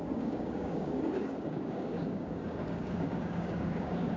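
Japanese train running along the track, heard from inside the driver's cab: a steady running noise of wheels on the rails and the moving car.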